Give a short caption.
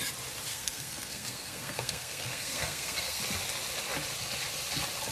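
Onions frying in lard in a stainless steel pot, a steady soft sizzle.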